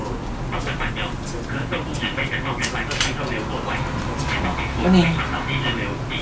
Taishan District, New Taipei City - Guide dog and owner
Guide dog and owner, Binaural recordings, Zoom H6+ Soundman OKM II
24 December 2013, ~18:00